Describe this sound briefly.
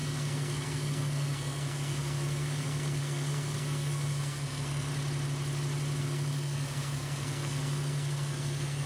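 Jeep Wrangler YJ engine idling at about 800 RPM while it drives a belt-driven onboard air compressor, a converted Sanden A/C compressor, filling a tire through an inflator chuck. A steady, even drone that does not change.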